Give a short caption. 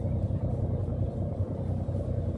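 A tour boat's engine running steadily under way, a constant low drone.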